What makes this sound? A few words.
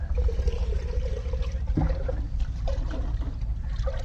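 water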